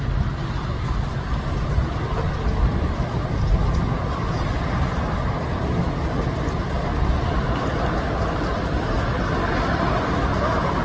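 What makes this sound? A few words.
wind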